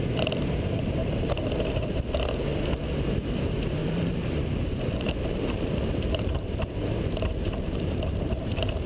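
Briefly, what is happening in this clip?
Mazda Miata's four-cylinder engine running hard under load through a snowy rallycross course, over a steady rush of tyre and snow noise.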